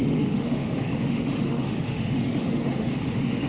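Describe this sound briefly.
Taiwan Railways EMU3000 electric multiple unit train approaching, its rumble growing slowly louder.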